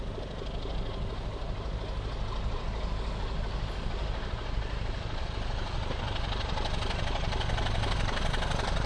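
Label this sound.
diesel locomotive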